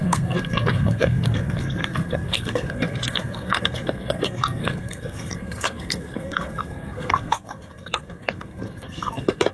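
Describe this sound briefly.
Broken pieces of baked clay pot being bitten and chewed.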